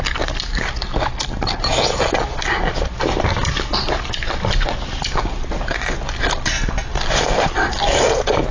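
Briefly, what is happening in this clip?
Close-miked chewing and mouth sounds of a person eating braised beef marrow bones, many small clicks and smacks throughout.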